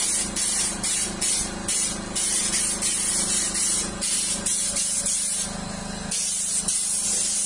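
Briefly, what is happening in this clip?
Paint spray gun hissing as the trigger is pulled on and off, mostly in short bursts with a few longer passes, spraying matt black vinyl paint over the inside of a VW Beetle body shell. A steady low hum runs underneath.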